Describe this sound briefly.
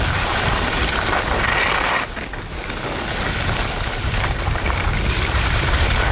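Wind buffeting a GoPro camera's microphone as a skier moves downhill, a continuous low rumble, with skis scraping and hissing over packed, groomed snow.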